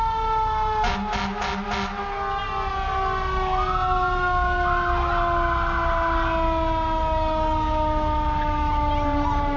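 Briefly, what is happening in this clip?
Several emergency-vehicle sirens sounding at once: overlapping slow wails rise and fall.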